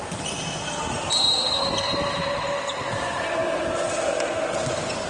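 Volleyball court in a sports hall: a volleyball bouncing on the wooden court floor, short high squeaks of shoes, and players calling out, all echoing in the large hall.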